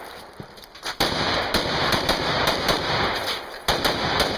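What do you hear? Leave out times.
Rapid semi-automatic fire from a Rainier Arms RUC AR-15-style competition rifle with a 16-inch barrel.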